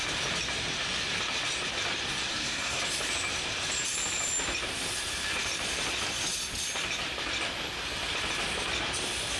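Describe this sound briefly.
EWS Class 66 diesel locomotive, a two-stroke V12, growing louder as it approaches and passes.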